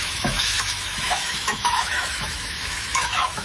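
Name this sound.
stir-frying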